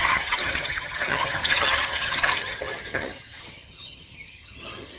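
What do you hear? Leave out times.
Liquid being poured from a plastic jug through a plastic funnel into a car's fuel tank, a steady splashing pour.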